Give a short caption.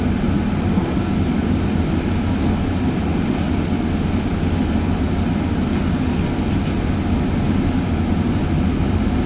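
A GO Transit bilevel passenger coach running at speed, heard from inside the cabin: a steady rumble of wheels on rail.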